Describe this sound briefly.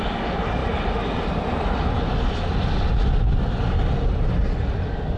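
Pilatus PC-21's PT6A turboprop engine running at low power on the ground, its propeller turning.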